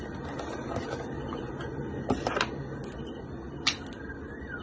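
Cardboard perfume box being opened and a glass perfume bottle handled, giving a few light clicks and knocks: a pair about halfway through and a sharper click near the end.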